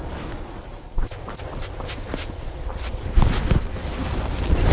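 A squirrel call blown in a quick series of short, loud, high chirps, each falling in pitch, about three to four a second, starting about a second in.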